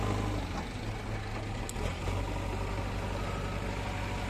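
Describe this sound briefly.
JCB 3DX backhoe loader's diesel engine running steadily as the machine works its front loader bucket.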